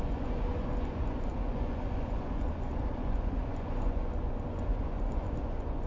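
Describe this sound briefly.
A car driving steadily along an open road: continuous low rumble of tyres, wind and engine, with a faint steady hum.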